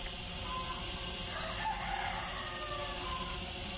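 SG900-S GPS quadcopter hovering, its motors and propellers giving a steady whine.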